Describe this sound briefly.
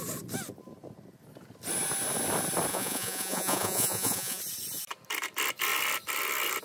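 Cordless drill driving screws into a wooden tabletop.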